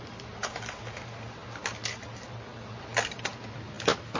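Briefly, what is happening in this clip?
Fingers tapping on a boxed doll's packaging.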